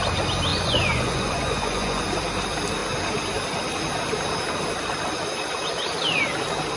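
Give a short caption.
Mountain stream flowing steadily.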